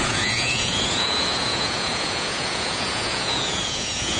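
Hino diesel engine running and revving, with a high whine that climbs over the first second, holds, dips briefly near the end and climbs again. The injection pump has just been refitted and its timing is not yet set.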